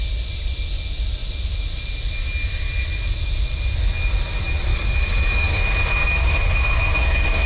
Jianguo 9th Vil., Dayuan Dist. - take off
Cicadas and Birds sound, Near the airport runway, take off